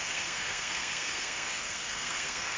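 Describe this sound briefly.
Steam locomotive letting off steam.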